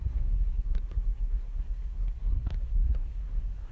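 Low rumbling with scattered light clicks and taps, at irregular intervals, from a cat clambering on a wire birdcage.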